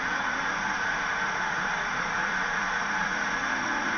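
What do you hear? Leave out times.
Model railway turntable turning with a locomotive on its bridge: a steady whirring hiss from its small drive motor.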